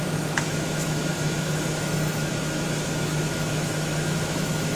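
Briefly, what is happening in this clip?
Steady electrical hum and hiss of room tone.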